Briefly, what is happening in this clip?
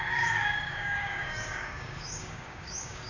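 Roosters crowing repeatedly.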